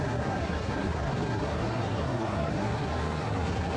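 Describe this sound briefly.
Metre-gauge diesel railcar approaching and passing close by, its engine running and wheels clattering over rail joints.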